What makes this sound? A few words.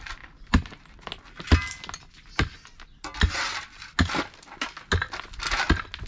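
gas burner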